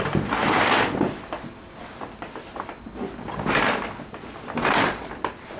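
Curtains being drawn shut along a curtain track: three sliding swishes of fabric and runners. The first and longest comes in the first second, and two shorter ones come near the end.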